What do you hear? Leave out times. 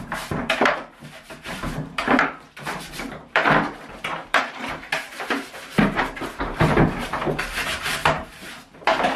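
Hands scrubbing and handling a Henry vacuum cleaner's plastic drum in a bathtub: a busy run of irregular knocks, rubs and plastic clatter against the tub.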